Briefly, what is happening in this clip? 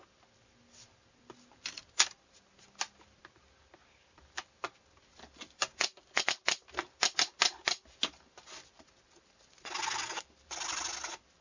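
Wooden stretcher bars clicking and knocking as they are handled, fitted together and set down on a wooden workbench. The clicks come in scattered flurries.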